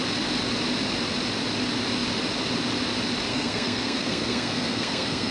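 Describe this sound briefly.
Van's RV-10 single-engine piston aircraft in flight: engine and propeller droning steadily, mixed with the hiss of air rushing past the airframe.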